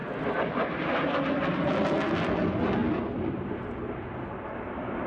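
Jet noise from a Sukhoi Su-27 fighter's twin Saturn AL-31F afterburning turbofans as it manoeuvres in flight. It is loudest about a half to two and a half seconds in, eases slightly, then builds again near the end.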